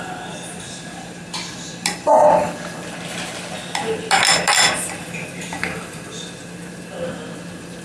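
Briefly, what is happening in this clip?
A metal spoon stirring peanuts through thick melted milk chocolate in a glass bowl, with scattered clinks and knocks of the spoon against the glass.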